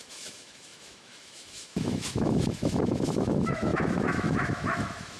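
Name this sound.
dog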